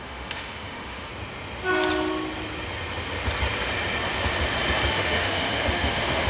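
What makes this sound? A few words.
electric train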